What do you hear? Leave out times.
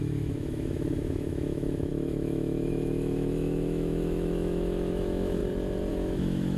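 Sport motorcycle engine running steadily at cruising speed, heard from the rider's seat.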